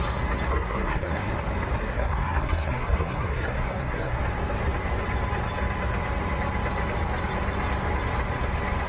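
Large CDS6266B universal lathe running under power, making an unbroken mechanical drone with a strong low hum and a few faint steady whines.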